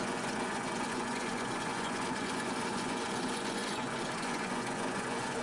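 Pillar drill motor running steadily while the drill bores the grub screw hole in the zinc-aluminium flywheel casting; it stops at the very end.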